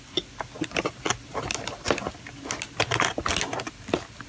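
Hobby knife blade scraping and clicking against a tight nylon zip tie and the hard plastic tray it holds, in small irregular taps and scratches with a sharper click about two seconds in; the blade is not getting under the tie because it is too tight.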